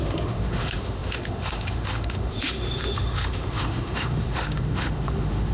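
Metal spoon clinking, tapping and scraping against steel serving pots and a steel plate as chole is dished out, in irregular clicks with a louder knock just after the start and another near the end, over a low steady street hum.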